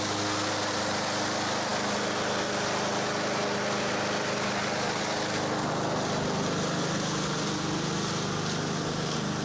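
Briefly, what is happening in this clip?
Honda HRX217 walk-behind lawn mower's single-cylinder engine running steadily under load while cutting grass.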